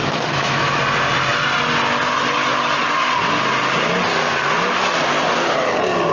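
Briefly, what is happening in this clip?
Car doing a burnout: the engine is revved hard, its pitch swinging up and down several times, over the continuous noisy screech of spinning tyres.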